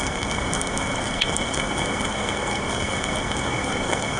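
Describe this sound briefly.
Rabbit chewing carrot leaves at close range: faint, sparse crisp crunching clicks.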